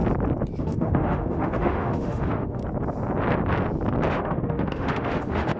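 Loud, gusting wind buffeting the microphone, a continuous rush that flutters up and down without a break.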